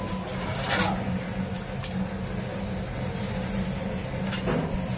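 A metal rod knocking lightly against an aluminium pot of sugar syrup three times, over a steady low hum.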